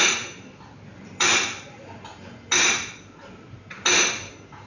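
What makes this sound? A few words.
click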